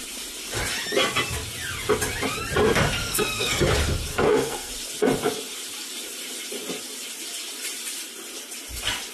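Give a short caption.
Kitchen tap running into a farmhouse sink while things are handled under it.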